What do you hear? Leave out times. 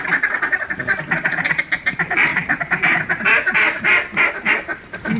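Ducks quacking.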